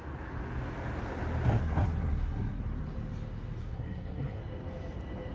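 Low rumble of a large vehicle passing, swelling to its loudest about two seconds in, then holding steady.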